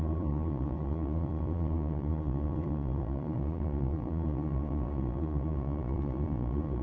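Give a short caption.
Boeing 737 MAX cabin noise in cruise: a steady rush of engine and airflow noise, heaviest in the low end, with a faint steady whine above it.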